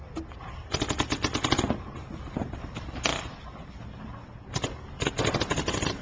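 Paintball markers firing rapid strings of shots, about ten a second. There is a burst a little over half a second in, a lone shot near the middle, and another burst near the end.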